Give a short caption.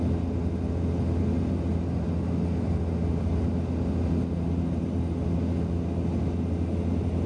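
Propeller airplane in cruise, heard from inside the cabin: a steady engine drone with a strong low hum and a few steady tones above it, unchanging throughout.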